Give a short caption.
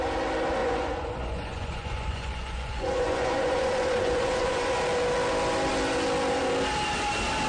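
Union Pacific diesel freight locomotive's multi-note air horn sounding several long blasts for a grade crossing as the train approaches, growing louder.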